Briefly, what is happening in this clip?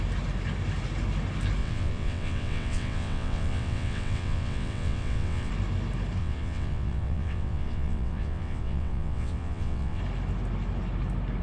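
Large diesel engine idling steadily, a constant low hum.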